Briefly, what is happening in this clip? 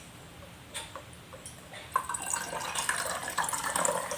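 Water poured from a small plastic cup through a plastic funnel into a plastic bottle, trickling and splashing, with light knocks of plastic on plastic. A short pour comes first.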